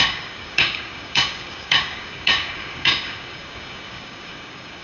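A hammer striking metal on an anvil: six evenly spaced ringing blows, a little under two a second, that stop about three seconds in.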